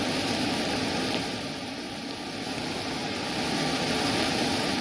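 A waterfall swollen by continuous heavy rain, with muddy floodwater pouring over the rock as a steady rush. It dips a little in the middle and cuts off suddenly just before the end.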